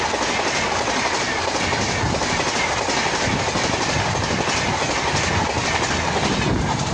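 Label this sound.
passenger train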